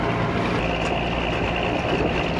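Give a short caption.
Mercedes-Benz Unimog truck's diesel engine running as the truck drives, heard from its open cargo bed.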